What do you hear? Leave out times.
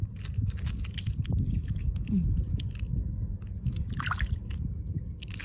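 Fingers digging into wet, shelly tidal mud, with irregular wet squelches and crunches as the mud is pushed aside.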